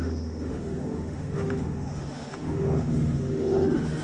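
An aircraft passing overhead: a low, many-toned droning hum that holds steady and swells in the last second.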